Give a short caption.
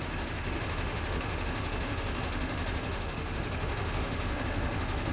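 The ferry Queen of Surrey's sundeck bench seats making a strange noise: a fast, continuous buzzing rattle over the ship's steady low engine hum.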